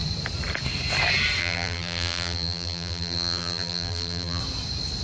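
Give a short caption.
Woodland insects singing in one steady high-pitched drone.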